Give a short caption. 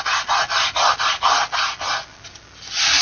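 Fingertips rubbing dried masking fluid off cold-pressed watercolor paper: a fast, continuous back-and-forth scrubbing.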